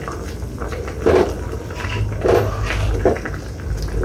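Mostly near silence, with four faint, brief sounds of a wooden spatula stirring squid and kamias through the sauce in a pan.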